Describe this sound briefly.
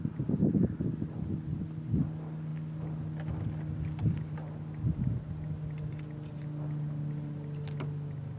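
A revolver being unloaded and reloaded by hand.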